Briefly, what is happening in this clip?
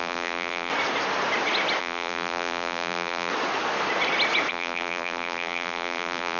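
Steady rush of a waterfall with birds singing over it, from a relaxation ambience recording.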